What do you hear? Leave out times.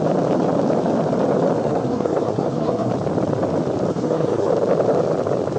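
Rocket engines at liftoff.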